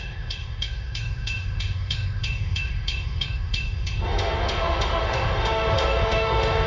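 Railroad grade-crossing bell ringing in even strikes, about four a second, as the crossing gates lower. About four seconds in, an approaching locomotive's air horn starts a long, loud blast, a chord of several notes held steady, over the bell.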